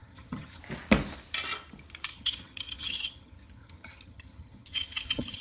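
Small plastic dress-up accessories, a bead necklace and sunglasses, being handled and knocked together, giving light clicking and clinking with a sharper knock about half a second in.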